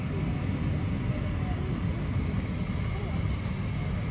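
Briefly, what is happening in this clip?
Steady low rumble inside the cabin of a Boeing 737-700 on the ground, with faint murmuring voices of other passengers.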